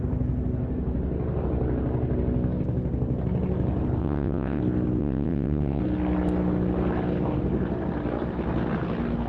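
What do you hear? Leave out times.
Bell UH-1J utility helicopter flying overhead: the rapid beat of its two-blade main rotor over a steady engine and gearbox drone.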